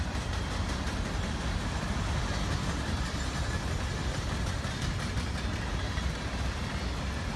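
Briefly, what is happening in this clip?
Freight train cars rolling past close by: a steady run of steel wheels on rail.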